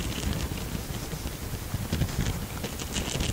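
Soft, irregular patting of a damp makeup sponge (Beauty Blender) dabbing concealer onto the skin under the eye, faint over a low room hum.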